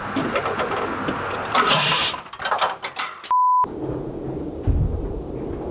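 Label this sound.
diesel engine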